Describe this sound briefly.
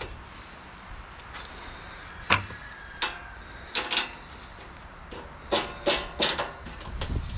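Clicks, knocks and clatter of a portable bandsaw sawmill's steel blade-guard covers being unlatched and handled.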